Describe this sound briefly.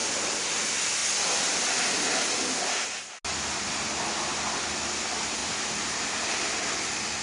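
Pressure-washer jet spraying mud off a pickup truck's tyres, wheel arches and body: a steady hiss of high-pressure water with a low hum underneath.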